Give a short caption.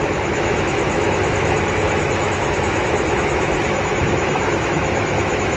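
Steady, even background noise like a running fan or distant traffic, with no distinct sounds standing out.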